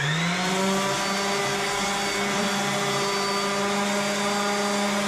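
Handheld power sander spinning up in about half a second, then running steadily with a hum and a rushing hiss as it sands fresh fiberglass.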